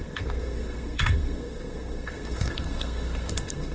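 Low room tone with a few faint computer clicks, the clearest about a second in: keyboard and mouse clicks at the desk.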